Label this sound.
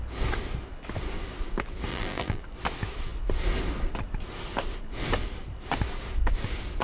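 footsteps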